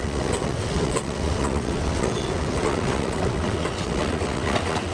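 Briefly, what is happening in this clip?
R42 subway cars running on elevated track, heard from the gap between cars: steady wheel and track noise with rattling clicks over the rails and occasional high wheel squeals.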